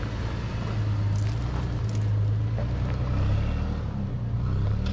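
Toyota FJ Cruiser's 4.0-litre V6 engine running at low revs under load as the four-wheel drive crawls up a steep, rutted dirt climb. It is a steady low drone, with a few light clicks about one and a half seconds in.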